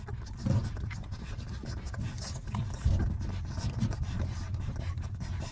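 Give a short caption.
Puppies suckling at their mother dog, a constant stream of small smacking clicks and rustling of fur, over a steady low rumble.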